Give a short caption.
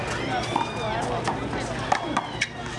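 Rubber handball smacked by hand and rebounding off a concrete wall and court during a one-wall handball rally.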